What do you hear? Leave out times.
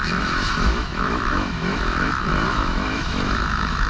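Motocross bike engine, heard from a helmet-mounted camera, revving up and down continuously as the rider works the throttle around the track.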